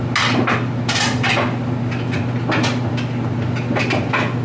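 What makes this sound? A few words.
clothes dryer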